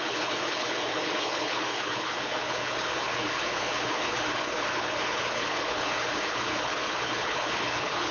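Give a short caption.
Metal lathe running under power, its geared headstock and drive whirring steadily while a cutting tool turns down a metal stub in the chuck.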